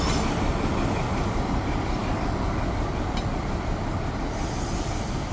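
Krupp-built BB304-class diesel-hydraulic locomotive running as it moves past slowly on a shunting move, coupled to carriages. The engine and the rumble of wheels on the rails fade gradually as it draws away, with some high hiss from the wheels.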